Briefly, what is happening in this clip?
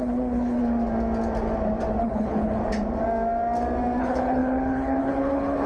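EP3 Honda Civic Type R race car's four-cylinder engine running hard at high revs. Its pitch climbs slowly and drops sharply several times, at gear changes or lifts. Another Civic racing close by also adds engine noise.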